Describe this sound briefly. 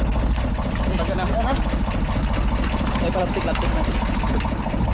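Outrigger boat's engine running steadily at low speed: an even, continuous low drone.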